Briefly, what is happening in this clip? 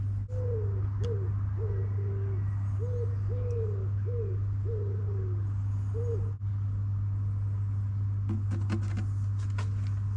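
A pigeon cooing, a run of about nine short coos each dipping slightly in pitch, over a steady low hum.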